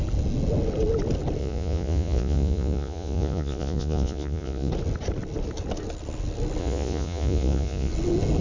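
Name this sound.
wind noise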